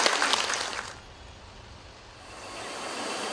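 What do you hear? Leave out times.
A seated audience applauding, many hands clapping together.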